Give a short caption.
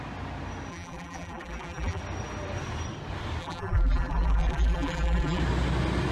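Diesel engine of an FDNY fire truck pulling away.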